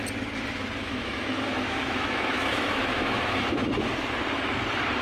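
Steady road and engine noise heard from inside a moving vehicle, with a brief pitched sound about three and a half seconds in.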